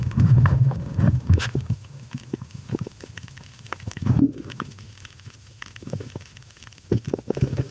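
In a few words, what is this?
underwater bubbles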